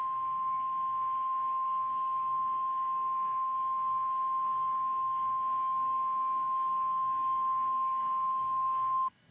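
NOAA Weather Radio warning alarm tone, a single steady 1050 Hz tone sounded as part of the required weekly test of the alert system. It holds for about ten seconds, then cuts off suddenly, leaving faint radio static.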